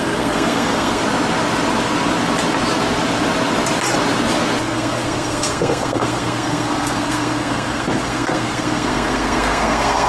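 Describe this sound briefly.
Steady mechanical hum of a food stall's appliances, with a few sharp clicks and knocks of kitchen utensils.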